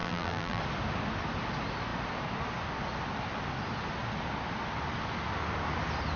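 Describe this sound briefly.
Steady background noise of distant road traffic.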